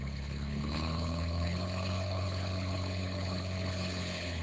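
Portable fire pump's engine running, then revved up about a second in. It holds high revs and drops back toward idle near the end.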